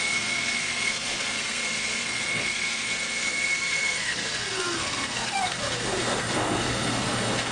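A steady rush of machine noise with a high whine on top. About four seconds in, the whine glides steadily down in pitch over about two seconds, like a motor winding down after being switched off.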